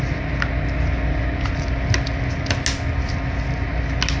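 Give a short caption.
Samsung Galaxy A10e back cover clicking into place as it is pressed onto the phone's frame: a scattering of sharp, irregular clicks and snaps, a few of them louder, over a steady low hum.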